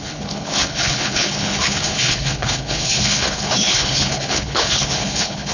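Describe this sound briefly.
Rustling and faint crinkling as a large, stiff cross-stitch canvas is handled and folded.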